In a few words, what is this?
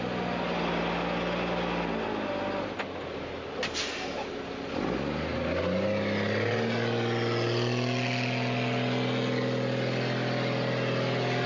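dump truck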